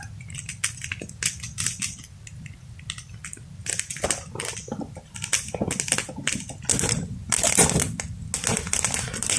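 Wood campfire crackling with irregular small pops, faint and sparse at first and louder and more frequent in the last few seconds.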